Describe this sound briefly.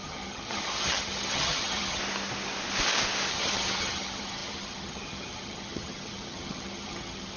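Dry-erase marker drawing lines on a whiteboard, heard as a few short strokes over steady wind-like hiss on the microphone.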